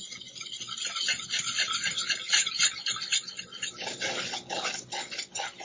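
Wire whisk mixing cocoa powder and flour into wet batter in a glass bowl. First comes a fast, scratchy rasping of the dry powder being worked in. From about four seconds in it changes to softer, separate strokes at about four or five a second in the smooth batter, and it stops near the end.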